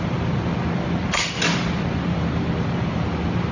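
A single sharp crack, followed about a third of a second later by a second, weaker crack, over a steady low hum.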